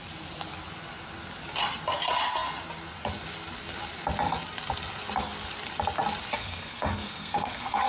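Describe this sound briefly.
Chopped onions and mustard seeds frying in a stainless steel kadai, with a steady sizzle under a metal spoon that scrapes and clinks against the pan as they are stirred.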